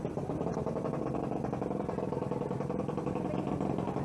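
Motorcycle engine idling with a rapid, even pulse.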